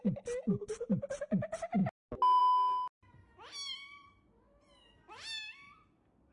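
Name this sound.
kitten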